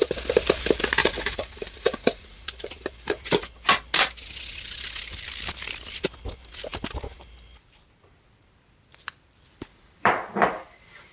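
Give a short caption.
Salt poured from a canister onto a raw chuck roast on a wire rack over a sheet pan: a hiss of grains falling, with many small clicks and a few sharp louder ones.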